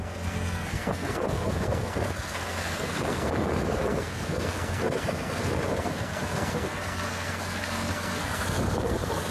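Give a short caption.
Tohatsu 9.8 two-stroke outboard motor running steadily under way, with water rushing past the inflatable dinghy's hull and wind buffeting the microphone in irregular thumps.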